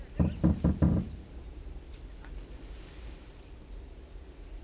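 Insects keeping up a steady, high-pitched drone. Near the start, a quick run of four short, loud, low sounds stands out above it.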